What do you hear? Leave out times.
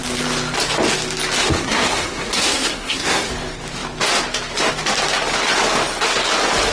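Rapid handling and packing noises: many quick knocks, clatters and clicks of objects being grabbed and moved, with footsteps.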